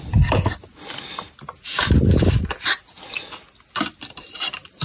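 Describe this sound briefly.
Plastic handling noise: a thin plastic cup and spray-pump parts crinkling, scraping and clicking in the hands, with a few dull knocks.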